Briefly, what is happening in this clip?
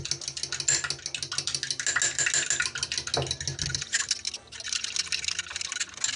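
A fork briskly beating egg yolks and milk in a small bowl: a quick run of clicks as the tines hit the bowl.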